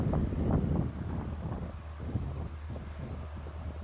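Wind buffeting the microphone: a low rumble with gusts, strongest in the first second.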